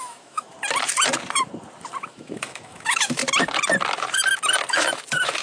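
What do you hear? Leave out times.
A dog whining and yelping in a string of short, high-pitched cries, some sliding down in pitch.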